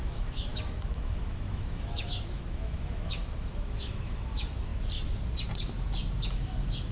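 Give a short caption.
Small birds chirping in many short, high notes.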